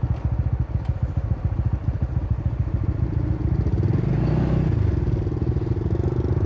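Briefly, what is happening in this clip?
Motorbike engine running steadily while riding.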